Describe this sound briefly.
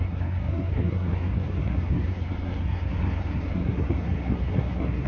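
Narrowboat's engine idling steadily with a low, even pulse, the boat's engine kept running while it holds station.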